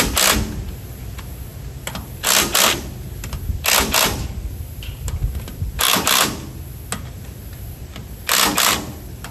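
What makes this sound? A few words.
impact wrench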